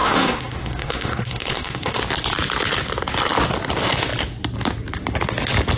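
Foil wrapper of a Topps Chrome baseball card pack being torn open and crinkled by hand: a dense run of sharp crackling crinkles, loudest about halfway through, thinning out over the last couple of seconds.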